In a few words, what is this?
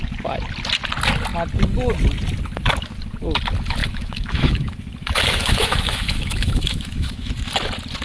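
wind and water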